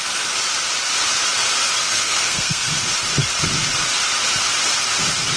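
Bowfin fillets frying on a hot Blackstone flat-top griddle: a steady sizzling hiss.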